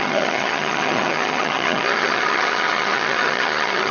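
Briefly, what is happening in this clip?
Wickman 1-3/4" six-spindle automatic screw machine running after being switched on: a steady mechanical hum of its motor and turning spindles.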